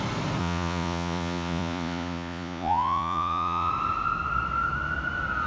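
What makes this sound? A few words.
fire engine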